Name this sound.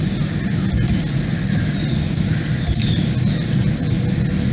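computer click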